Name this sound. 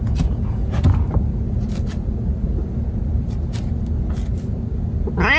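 cat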